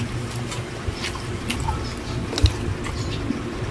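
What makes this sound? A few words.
rooster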